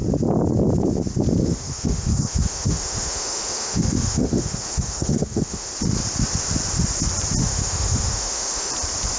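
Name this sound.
insects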